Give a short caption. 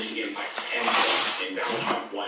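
A cardboard flooring carton being cut open and engineered wood planks pulled out of it.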